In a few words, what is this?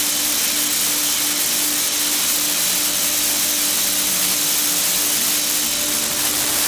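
arc welder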